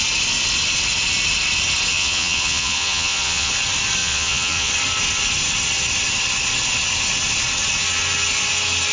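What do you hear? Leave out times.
Corded circular saw running at full speed and cutting through a black plastic sheet: a steady motor whine over the rasp of the blade chewing plastic.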